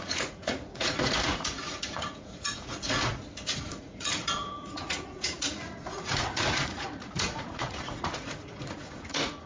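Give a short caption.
Irregular clicks, knocks and clatter of a laser printer's sheet-metal frame and plastic parts being handled as the power supply assembly is aligned and pushed into its seat.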